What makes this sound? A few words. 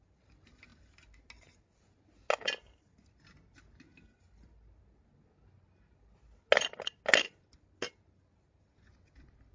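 slate pencil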